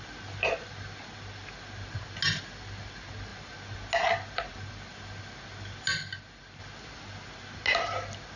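A metal fork clinking against a nonstick frying pan and a ceramic plate as chicken strips are served: about five sharp clinks, one to two seconds apart.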